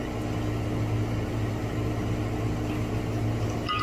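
A steady low hum with hiss, like an appliance or fan running in the room. Just before the end comes a short, high ringing tone.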